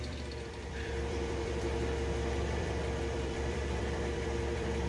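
Garbage truck's diesel engine running steadily under load, with a steady whine from the hydraulics that comes in about half a second in as the packer blade compacts the load.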